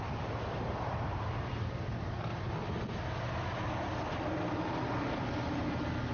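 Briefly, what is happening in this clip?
Freight train passing.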